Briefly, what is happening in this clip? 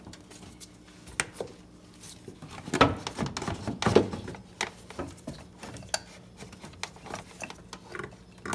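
Hard plastic air filter box casing being pressed and wiggled down into its seat by hand: irregular knocks, clicks and scrapes of plastic on plastic.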